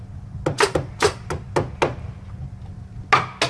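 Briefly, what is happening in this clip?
Hammer blows on wooden roof framing: irregular sharp knocks.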